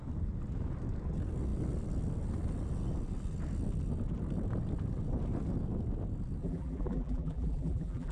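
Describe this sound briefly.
Mountain bike riding fast down a dirt trail: wind buffeting the camera microphone over the tyres rolling on dirt, with steady small rattles and knocks from the bike over bumps.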